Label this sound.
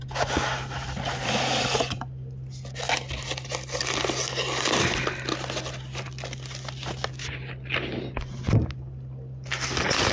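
paper packaging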